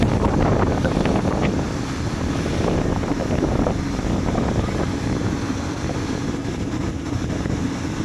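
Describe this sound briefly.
Tow boat's motor running steadily under way, with wind buffeting the microphone.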